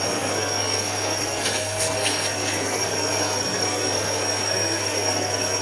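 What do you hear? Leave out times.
Vacuum cleaner running steadily, a rush of air with a constant high whine.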